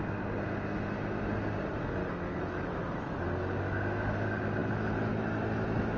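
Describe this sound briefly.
Motorcycle engine running steadily while riding, under a constant rush of wind and road noise.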